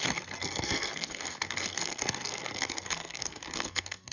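Shiny plastic Hot Wheels Mystery Models blind-bag packet being torn open and crinkled by hand, a dense crackling that stops about four seconds in.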